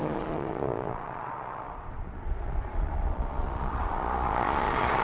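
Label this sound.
car engine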